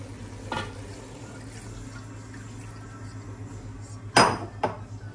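Cookware clinking and knocking against a cooking pot: a few separate knocks, the loudest about four and a half seconds in, over a steady low hum.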